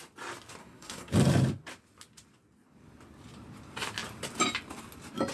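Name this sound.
hammer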